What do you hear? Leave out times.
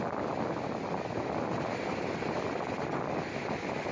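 Ocean surf breaking and washing up the beach: a continuous rushing that rises and falls in level, with wind buffeting the microphone.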